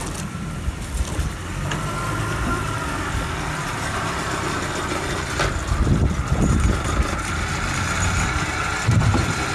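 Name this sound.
boat engine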